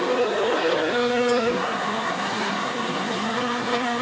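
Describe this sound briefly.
Steady machinery hum with a whine of held tones from a sardine purse-seine fishing boat's deck and engine machinery as the net is hauled.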